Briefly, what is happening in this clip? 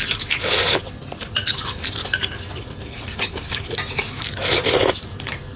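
Close-up eating sounds: chewing and biting on pork-bone soup, with a metal spoon clinking and scraping against the soup bowl.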